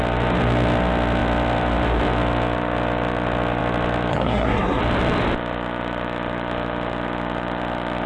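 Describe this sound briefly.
Electric motor and propeller of an RC model plane running under power, heard through the onboard FPV camera's microphone as a steady buzzing drone of many tones.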